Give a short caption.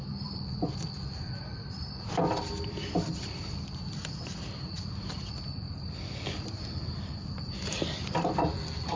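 Steady chirping of crickets with a low hum underneath, broken by a few sharp clinks of metal parts and tools being handled.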